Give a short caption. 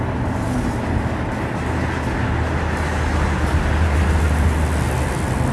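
Porsche Macan SUV driving at highway speed: a steady low engine drone over tyre and road noise on asphalt.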